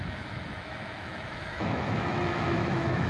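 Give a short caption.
EPB slam-door electric multiple unit running beneath an overbridge. Its steady rumble of wheels and motors.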